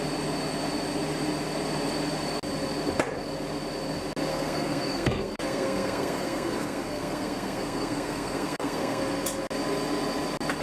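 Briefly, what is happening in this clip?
Steady whir of a 50 W CO2 laser cutter's fans and air pump running during a plywood cutting job.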